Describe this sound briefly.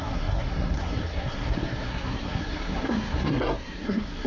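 Subaru Impreza driving slowly on a dirt and gravel road: a steady low rumble of tyres on gravel, with scattered knocks.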